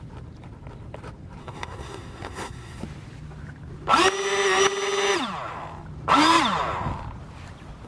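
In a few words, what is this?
ducted fan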